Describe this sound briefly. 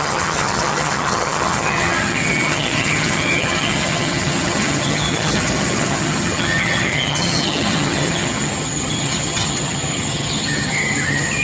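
Outdoor forest ambience.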